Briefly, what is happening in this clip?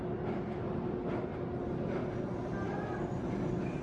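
Roller coaster train running along its track: a continuous loud rumble and clatter with a steady hum underneath.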